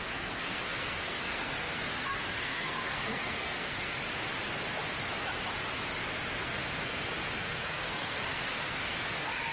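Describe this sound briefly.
A FlowRider surf simulator's pumped sheet of water rushing steadily up its ramp, a loud, unbroken rush of water.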